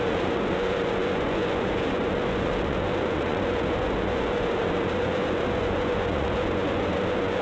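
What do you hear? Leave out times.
Bobcat skid steer loader running and driving, heard loud from inside its cab: a steady engine drone with a whine that creeps slowly up in pitch.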